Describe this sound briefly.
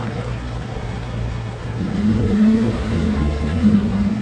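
A procession of Volvo cars driving slowly past, engines running at low revs. Short rev blips come now and then.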